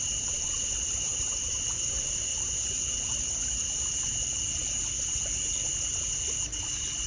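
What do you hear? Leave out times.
Insect chorus.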